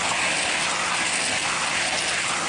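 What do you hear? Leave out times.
Pressure washer running steadily: the water jet hisses as it blasts against vinyl siding, over the even hum of the machine's motor and pump.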